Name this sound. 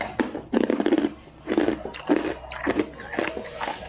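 ice chewing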